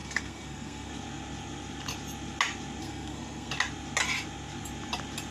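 Spoon and fork clicking and scraping against a plate while eating: several light, separate clinks a second or so apart, over a steady background hum.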